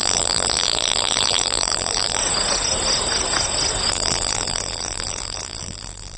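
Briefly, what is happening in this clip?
A steady, shrill chorus of insects.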